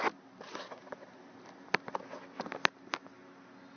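Irregular light clicks and taps from close-up handling, some single and some in quick runs of three or four, over a faint steady room hum.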